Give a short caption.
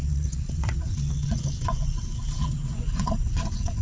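Small, scattered clicks and crackles of grilled bamboo and cooked catfish being pried open and picked apart by hand, over a steady low hum.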